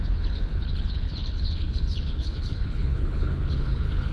東衛里, Magong City - in front of the temple
In the square, in front of the temple, Traffic Sound, Birds singing
Penghu County, Magong City